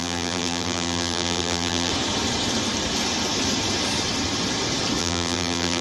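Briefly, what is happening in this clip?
Muddy river in full flood: a steady, loud rushing of churning water that does not let up.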